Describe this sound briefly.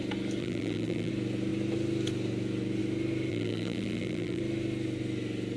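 Quad-bike (ATV) engine running.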